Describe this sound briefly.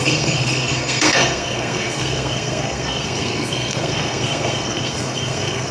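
A metal spatula scrapes and clinks against a metal wok of simmering curry.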